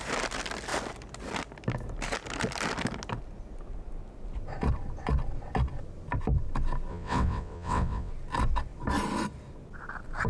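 Knife cutting vegetables on a cutting board: a stretch of crunchy scraping cuts, then a run of sharp chops about two a second.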